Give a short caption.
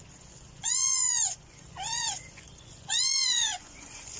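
Kittens meowing.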